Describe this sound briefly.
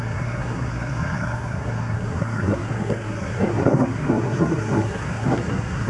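A vehicle engine runs steadily as heard on board while driving, with some wind noise.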